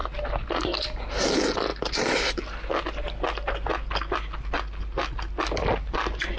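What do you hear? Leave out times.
Close-miked eating of spicy enoki mushrooms: many quick wet chewing clicks and crunches.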